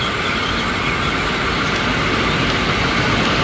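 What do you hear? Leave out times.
V/Line A Class diesel-electric locomotive A66, a rebuilt bulldog-nose EMD, approaching and drawing alongside with its train.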